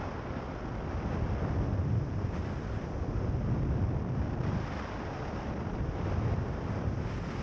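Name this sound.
wind noise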